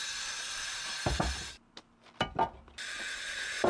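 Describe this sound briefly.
Hollow concrete blocks being set down onto a dry-stacked block wall.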